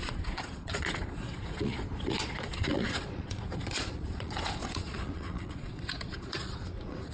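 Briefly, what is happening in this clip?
Packaging being opened by hand: a paper mailer rustling and tearing, and a stiff clear plastic blister pack crinkling and clicking as it is worked open with scissors. The sound is a string of irregular sharp clicks and crackles.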